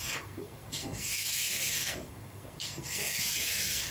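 Hands rubbing flat across the plastic-covered surface of a diamond-painting canvas in three long strokes, each about a second long, smoothing the canvas and pressing the air out from under its film.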